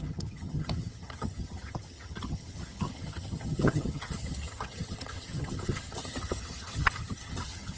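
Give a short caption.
Horse hooves clopping on a dry dirt lane, uneven steps at a walk.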